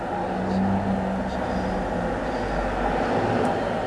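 Steady low rumbling background noise, with a faint level hum that stops about two seconds in.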